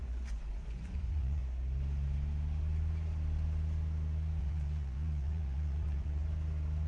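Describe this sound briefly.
Off-road 4x4 vehicle's engine, heard from inside the cab while driving through mud. Its low note drops and climbs again several times as the revs change.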